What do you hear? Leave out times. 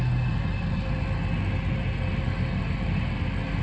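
Loud, sustained drone of distorted electric guitar played through stacked amplifiers.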